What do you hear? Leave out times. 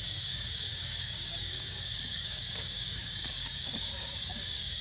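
Steady chorus of insects, an even high-pitched drone that never breaks, over a low steady rumble.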